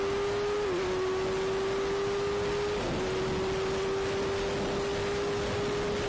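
Sport motorcycle engine at high revs under full throttle, heard onboard through heavy wind rush. The pitch climbs steadily and dips briefly twice as the rider makes quick upshifts, then falls near the end as the throttle closes.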